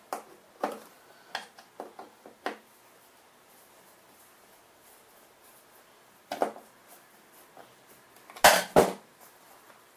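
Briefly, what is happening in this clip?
Scattered sharp clicks and knocks of a screwdriver and hard blower parts being handled on an aluminium workbench while the fasteners holding a Stihl backpack blower's back pan are taken out.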